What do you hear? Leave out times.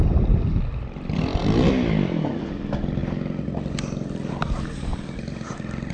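A motor engine running, its pitch dipping and climbing back several times as it revs.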